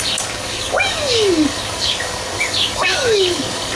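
Small birds chirping steadily in the background, with two drawn-out whines, about two seconds apart, that slide down in pitch. A couple of sharp clicks at the very start.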